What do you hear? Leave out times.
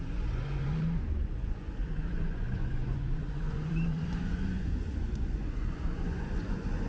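Street traffic: car and truck engines running and passing, over a steady low rumble.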